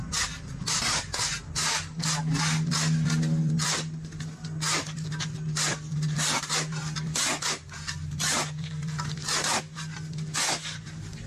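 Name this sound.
shovel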